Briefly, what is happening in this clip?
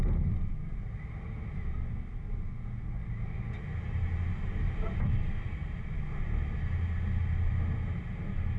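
Jeep engine running under a low steady rumble as it crawls along a rough, muddy off-road trail.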